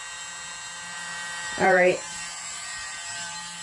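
Small handheld electric mini blower running at a steady pitch, a motor hum with a thin high whine, held between passes over wet acrylic paint.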